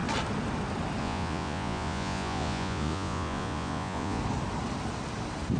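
Car traffic passing through a street intersection: steady engine and tyre noise. A short loud thump near the end.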